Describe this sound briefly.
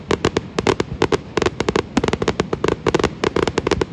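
Fireworks display: a brief high falling whistle and a few single bangs.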